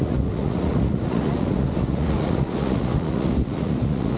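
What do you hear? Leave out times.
Breaking surf and foaming whitewater washing around the camera in shallow water, with wind buffeting the microphone: a loud, steady rush with constant gusty flutter.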